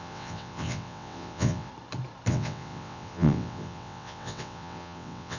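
Computer keyboard keystrokes: short, sharp taps at irregular spacing while data is edited in a text box.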